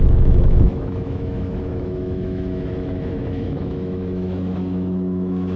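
Motorboat engine running fast with rushing wind and water, dropping abruptly about half a second in to a quieter, steady hum as the boat comes off the throttle.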